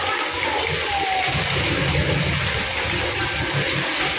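Tap water running steadily from a wall faucet into a metal pot.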